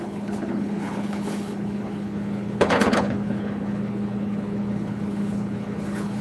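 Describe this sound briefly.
Refrigerator running with a steady low hum while its door is open and bottles are handled on the shelf. Clicks and knocks of the door and glass come through it.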